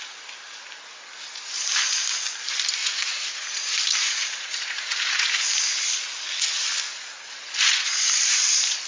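Lightweight tent fabric rustling in several bursts as a tarp tent is handled and taken down, with a few sharp clicks among the rustles.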